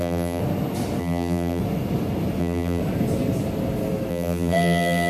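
SMRT C751B electric train running at speed, heard from inside the carriage: a steady rumble of wheels and running gear with a faint steady whine over it. Near the end a chord of several steady tones comes in over the rumble.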